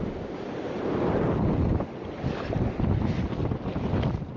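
Wind gusting across the microphone with the steady wash of surf beneath it, the rumble swelling and easing by turns.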